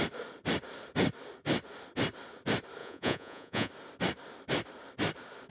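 A person breathing hard and rhythmically as recovery breathing after exercise: about two short, forceful exhalations a second, evenly paced, with softer inhalations between them.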